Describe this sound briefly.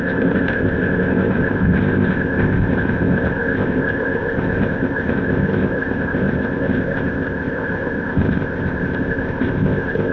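Steady, loud wind and road noise on a camera's microphone mounted low on the fork of a racing bicycle rolling fast over asphalt, with the tyre humming on the road surface.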